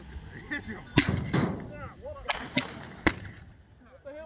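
Consumer fireworks going off at ground level: about five sharp bangs at uneven gaps over about two seconds, the first the loudest.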